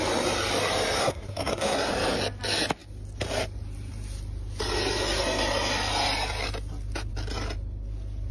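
Thick freezer frost being scraped off the freezer wall in long strokes, several in a row with short breaks, fading near the end, over a low steady hum.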